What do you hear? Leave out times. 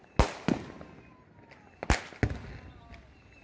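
World Class Fireworks "Pee-Ka-Boo" 25-shot, 200-gram firework cake firing.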